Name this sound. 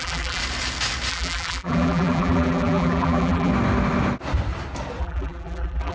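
fire hose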